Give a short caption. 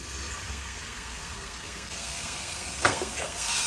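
Kangkong (water spinach) sizzling in a metal wok while a metal ladle stirs it, with a steady hiss and several sharp clinks of the ladle against the pan.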